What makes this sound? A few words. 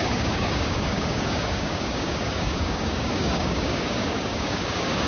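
ocean surf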